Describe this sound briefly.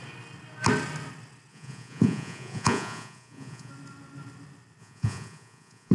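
Six sharp taps at uneven intervals, each dying away quickly, over a faint background.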